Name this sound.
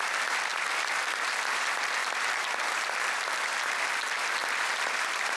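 audience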